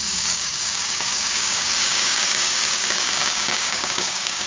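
Water poured onto a hot ridged grill pan sizzling loudly as it hits and boils off into steam; the sizzle starts suddenly and keeps on steadily.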